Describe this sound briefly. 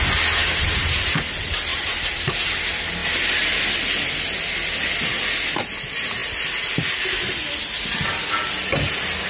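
Compressed air hissing from a blow gun in long blasts, cutting off briefly a few times, with a few knocks in between.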